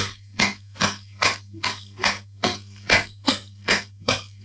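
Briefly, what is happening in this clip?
Made-up footstep sounds.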